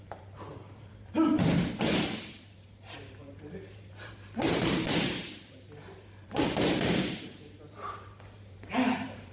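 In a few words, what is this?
punching pads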